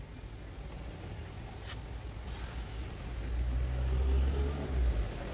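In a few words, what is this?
cleaver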